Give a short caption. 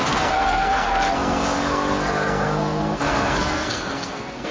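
A car smashing through stacks of wooden crates, with clattering debris and squealing tyres.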